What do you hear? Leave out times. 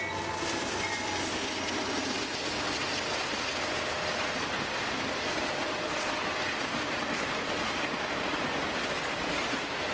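Freight train approaching a grade crossing, with a steady high ringing from the crossing signals.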